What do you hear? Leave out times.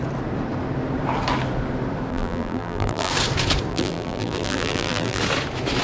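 A steady low hum under a background hiss.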